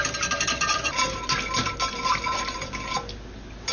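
A metal utensil stirring sauce in a stainless steel saucepan, with quick irregular clinks and scrapes against the pan and a faint ringing from the metal. The stirring stops a little before the end. It is the mixing-in of olive oil that keeps the sauce emulsified.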